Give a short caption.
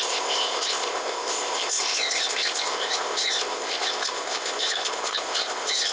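Hand wiping chalk paint off window glass: irregular squeaks and rubbing on the pane.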